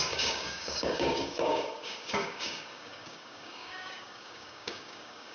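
Hands working bread dough in a stainless steel mixing bowl, knocking and clattering against the metal: a quick run of sharp knocks in the first three seconds, then only a couple of light clicks.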